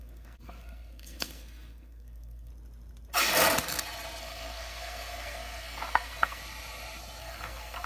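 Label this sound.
crucible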